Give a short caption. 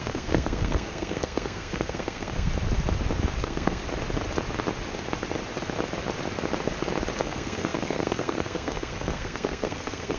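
Steady rain falling on grass, leaves and stone, a continuous hiss dense with small drop ticks.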